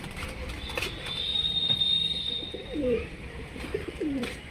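Domestic pigeons cooing, with two short falling coos about three and four seconds in. A thin, steady high whistle sounds for about two seconds, starting about a second in.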